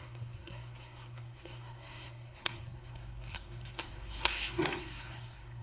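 Scattered single computer mouse clicks, a few seconds apart, over a steady low hum.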